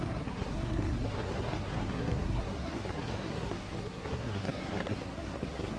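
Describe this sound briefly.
Steady hiss and low hum of an old analog film soundtrack, with no distinct sound events.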